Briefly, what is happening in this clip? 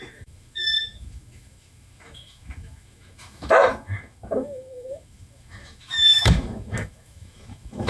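A dog jumping up against a window with a sharp thump, among dog barks and a few short high-pitched chirps.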